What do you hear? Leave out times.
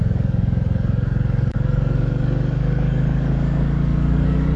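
Royal Enfield Classic 350's single-cylinder engine and stock exhaust running steadily while ridden, the engine note climbing and dropping back several times.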